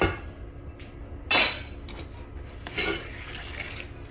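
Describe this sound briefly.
A spoon knocking and clinking against a nonstick pan of peas cooking in water as they are stirred.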